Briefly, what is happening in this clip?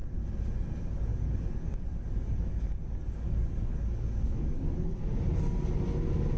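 Zhong Tong LCK6107H bus on the move, heard from inside the cabin: a steady low engine and road drone.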